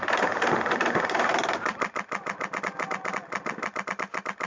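Airsoft rifle firing full-auto in a rapid, even stream of about ten shots a second, starting about two seconds in after a few scattered shots.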